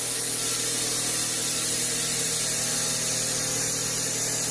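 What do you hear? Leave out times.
Precision Matthews PM-25MV mill, converted to CNC, cutting a pocket in a hard jaw with an end mill: a steady spraying hiss from the coolant nozzle aimed at the cutter, over a steady machine hum.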